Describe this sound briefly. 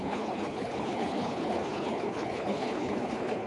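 Vintage R1/R9 subway cars running, heard from inside a car.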